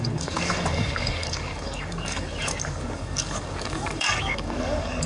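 Rice and fish curry being mixed and squeezed by hand in a stainless steel bowl: soft wet squishing and scraping with light clinks against the steel, and one sharp clink a little past four seconds in.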